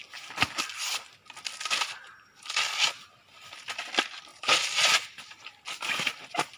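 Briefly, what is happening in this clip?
Crisp cracking and tearing of fibrous banana-stem sheaths as the outer layers are split with a machete and pulled away by hand to bare the white core. The sounds come as a string of sharp, irregular snaps and rips, several of them loud.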